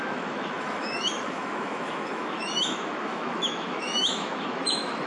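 Male crested goshawk calling: six short, high notes that sweep upward. The first is faint, about a second in, and the rest come faster, about one every two-thirds of a second. Steady traffic hum runs underneath.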